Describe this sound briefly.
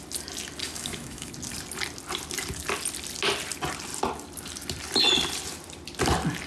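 Wet squelching of hands kneading and rubbing sauce into a raw pork shoulder, in short irregular bursts with a few sharp clicks between.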